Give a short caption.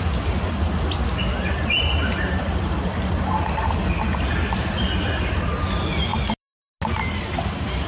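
A steady, high-pitched chorus of insects buzzing in forest, with a low background rumble and a few short bird chirps now and then.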